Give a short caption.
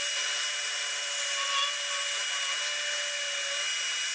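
Milling machine spindle running an end mill through steel, plunging and traversing in a slot cut. A steady high whine runs throughout, and a lower cutting tone comes and goes as the cutter bites.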